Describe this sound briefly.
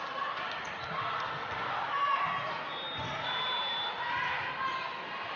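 Indoor volleyball play: the ball being struck and bouncing on the court in a large, echoing hall, over the calls and chatter of players and spectators.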